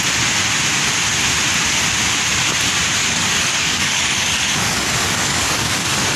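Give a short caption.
Steady, unbroken hiss of rushing water, even in level throughout.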